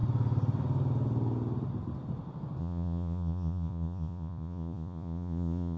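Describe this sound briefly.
Motorcycle engines going by on a narrow street.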